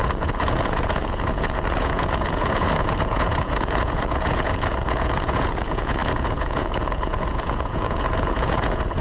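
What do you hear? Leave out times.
Go-kart engine running hard under way, recorded close by an on-board camera, loud and steady, its pitch holding fairly level with a heavy low rumble beneath.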